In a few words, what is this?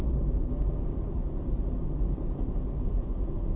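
car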